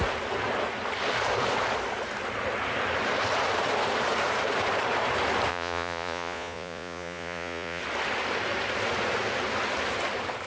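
Sea waves washing onto a sandy shore, swelling and ebbing about three times, then fading out near the end.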